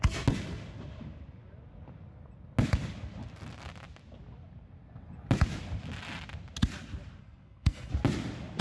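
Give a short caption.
Aerial fireworks shells launching and bursting overhead, heard close to the firing site.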